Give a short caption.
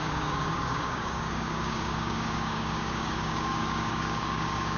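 Heavy monsoon rain pouring steadily onto a paved courtyard.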